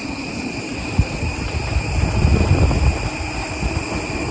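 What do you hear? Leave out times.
Bicycle tyres rolling over an interlocking paver-block path, a low rumble that swells and fades, under steady high-pitched insect calls in several layers.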